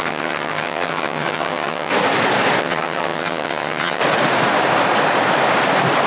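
Small waterfall splashing over rocks: a steady rush of falling water that cuts off suddenly near the end.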